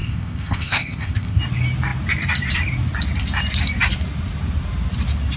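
Miniature schnauzer puppies scuffling in play, with a few faint, brief whimpering squeaks and scattered light clicks and jingles.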